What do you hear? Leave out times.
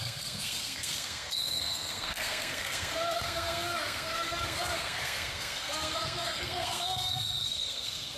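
Basketball game in a large gym: a ball bouncing on the hardwood court as players dribble, with sneakers squeaking and players' and spectators' voices calling out across the hall.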